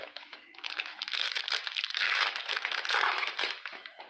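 Plastic wrapper of a 2000-01 Upper Deck MVP hockey card pack crinkling as it is torn open by hand, with two sharper snaps near the middle.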